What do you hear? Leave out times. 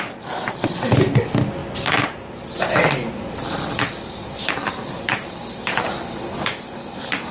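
Small four-legged walking robot's legs and ball feet clattering on a tile floor: a string of sharp, irregular clicks and taps, with a few duller knocks in between, as the feet slip and slide on the hard tile.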